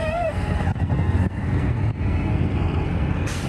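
Steady low rumble of semi-truck diesel engines on the lot, with a short air-brake hiss near the end.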